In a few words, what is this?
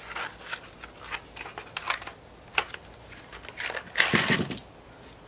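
metal hardware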